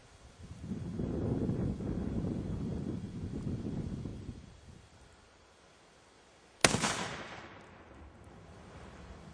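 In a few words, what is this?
explosion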